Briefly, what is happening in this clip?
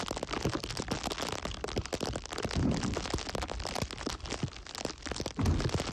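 A dense, crackling patter of falling snow hitting the microphone, with several low, heavy thuds of firewood rounds being set into a pickup's bed.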